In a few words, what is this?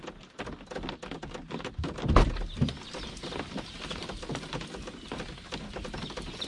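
chicks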